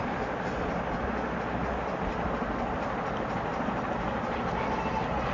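Steady background noise with a low rumble, even throughout.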